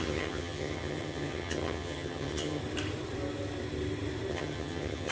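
Kalojam dough balls frying gently in oil on low heat in a black iron karahi, with a metal spatula clinking against the pan a few times as they are turned; the loudest clink comes near the end. A steady low hum runs underneath.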